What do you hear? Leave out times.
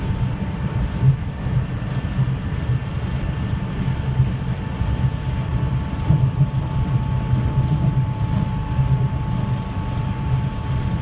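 Kanazawa Seaside Line rubber-tyred automated guideway train running along its elevated guideway, heard from inside the car. A steady low rumble from the running gear.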